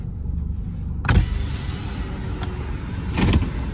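A car's driver-side power window running down, starting suddenly about a second in, with the car's engine idling steadily underneath.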